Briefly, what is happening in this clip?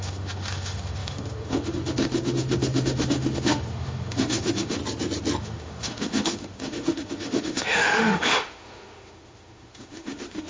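Quick back-and-forth rubbing and scrubbing strokes as a Ford 2N distributor part is cleaned off by hand.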